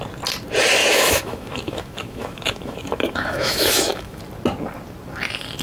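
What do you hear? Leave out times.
Close-miked eating of sauce-coated Korean fried chicken (a yangnyeom chicken drumette): bites with crisp crunches and steady chewing.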